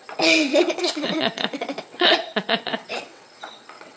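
A seven-month-old baby vocalizing without words: a drawn-out, wavering sound, then about a second later a quick string of short bursts.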